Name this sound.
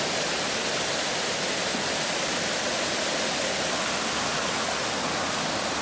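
flowing water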